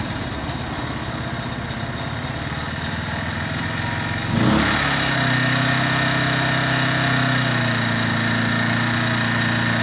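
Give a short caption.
Kubota Midy TMA300 mini tiller's 2.4-horsepower engine catching and running, first at low speed.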